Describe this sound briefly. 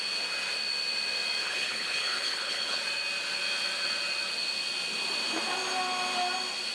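A machine's motor running with a high-pitched whine over a steady hiss.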